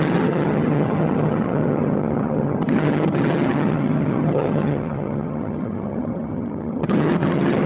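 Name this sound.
fireworks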